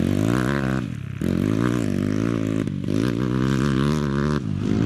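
Dirt bike engine revving hard as the bike rides over a gravel track, its pitch rising and falling with the throttle. The revs break off briefly about a second in, again near three seconds and again about four and a half seconds in, as the throttle is shut and opened again.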